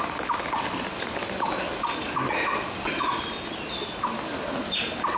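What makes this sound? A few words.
animal calls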